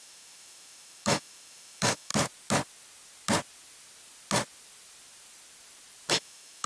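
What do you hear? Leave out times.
Laptop keys being tapped.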